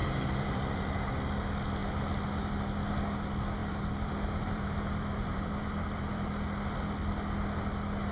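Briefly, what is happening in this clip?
Motorcycle engine running at a steady cruise, with wind and road rush on the action camera's microphone.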